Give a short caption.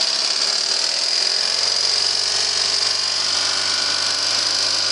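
Opel 1.6 Twinport Z16XEP four-cylinder petrol engine running, with a rapid, steady knock from around the intake manifold that the owner suspects comes from the swirl flaps or the EGR valve.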